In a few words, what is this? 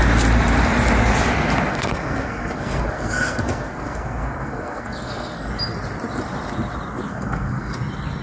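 pole handling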